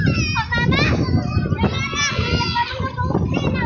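Young children's high-pitched voices calling out while playing in shallow sea water, over a steady low rush of wind and water.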